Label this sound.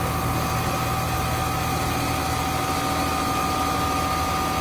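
heat pump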